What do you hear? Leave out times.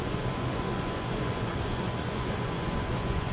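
Rheem RP15 3.5-ton heat pump outdoor unit coming on in heat mode.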